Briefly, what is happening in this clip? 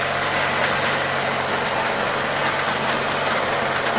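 A John Deere 316 garden tractor's Onan B43 twin-cylinder engine runs steadily. It grows louder as the tractor drives up close, with a few sharp clicks and knocks.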